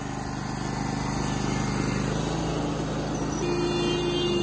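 Small gasoline engine of a tracked mini dumper running steadily, picking up slightly. About three and a half seconds in, a high steady whine joins as a control lever is worked, typical of the hydraulics coming under load.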